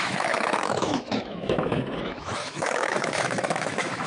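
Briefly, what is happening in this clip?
Skateboard wheels rolling on pavement.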